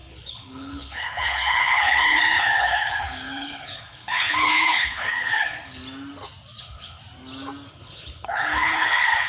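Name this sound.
rooster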